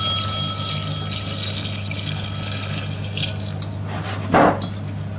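Red wine pouring from a wine glass into a stainless steel saucepan of dried figs, a steady splashing trickle. A clear ringing tone fades away at the start, and a single sharp knock comes about four and a half seconds in.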